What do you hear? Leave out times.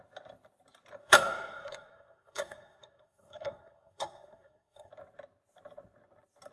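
Bench vise being cranked slowly: its screw turns with a run of small irregular clicks and squeaks.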